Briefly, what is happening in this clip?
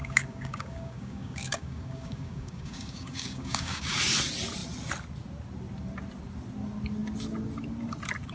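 Small clicks and ticks of a diecast model garbage truck's side-loader arm and toy cart being moved by hand.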